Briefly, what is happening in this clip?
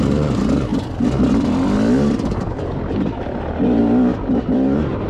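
Enduro dirt bike engine under hard riding, revving up and dropping back again and again as the throttle is opened and closed, with a few sharp dips in pitch.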